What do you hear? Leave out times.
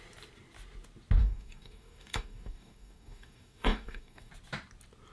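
Plastic housing of a JBL Xtreme 3 Bluetooth speaker being forced open by hand: irregular sharp clicks and snaps from the case clips as it is pried apart, with quieter handling knocks between them.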